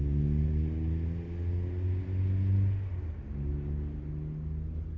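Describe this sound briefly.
Motor vehicle engine running with a low rumble.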